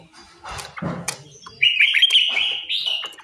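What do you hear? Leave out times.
Caged songbirds calling.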